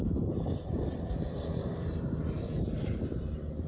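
Steady low engine drone from a distant motor, with no speech over it.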